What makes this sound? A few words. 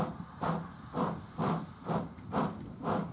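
steam locomotive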